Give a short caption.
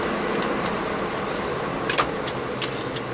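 Car cabin noise of engine and tyres while driving. It fades as the car slows to a near stop.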